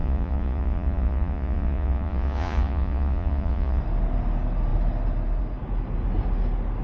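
Mercedes Vario expedition truck driving, heard from inside the cab: a steady low engine and road rumble. A brief rushing sound comes through about two and a half seconds in.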